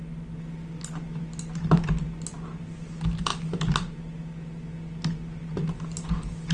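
Irregular clicks of a computer mouse and keyboard, some in quick clusters, over a low steady hum.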